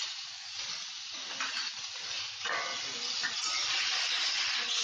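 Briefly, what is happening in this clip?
Chopped tomatoes sizzling loudly in hot oil in a pan.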